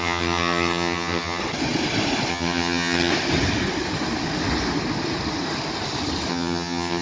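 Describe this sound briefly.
Rough sea surf washing up a concrete slipway and breaking against a concrete breakwater, with wind buffeting the microphone.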